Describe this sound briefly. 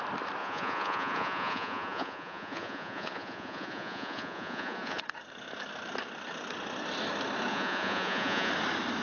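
Street traffic noise.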